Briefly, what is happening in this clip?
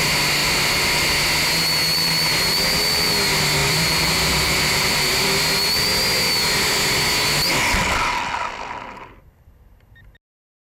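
Syma X5C quadcopter's brushed motors and propellers whining loud and steady, heard close up through its onboard camera, the pitch wavering slightly with throttle.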